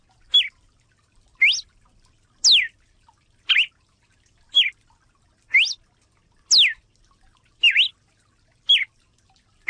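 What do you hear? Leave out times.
Galo-de-campina (red-cowled cardinal) singing.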